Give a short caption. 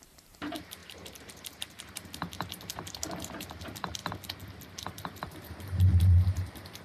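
A cat eating wet food from a bowl: rapid wet clicks of its tongue lapping and its teeth chewing.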